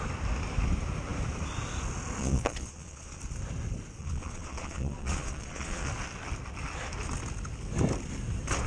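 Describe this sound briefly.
Downhill mountain bike descending at speed over cobbles, grass and tarmac: a constant rumble of tyres and wind on the microphone, with the bike rattling and a series of sharp knocks as it hits bumps.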